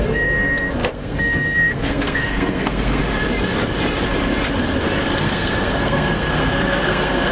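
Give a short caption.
Steady low rumble of a passenger train running, heard from inside the carriage.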